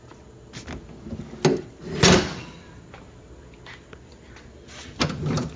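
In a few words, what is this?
knock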